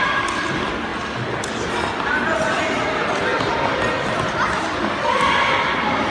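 Children's voices calling and chattering at a distance, in short scattered bursts over a steady background hiss.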